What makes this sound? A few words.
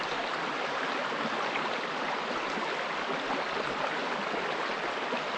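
stream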